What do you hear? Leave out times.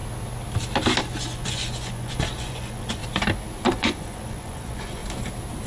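Masking tape handling on greyboard.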